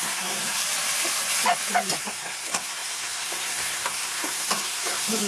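Chopped green vegetables sizzling in a black iron wok, stirred with a steel ladle: a steady frying hiss with scattered clicks and scrapes of the ladle against the pan.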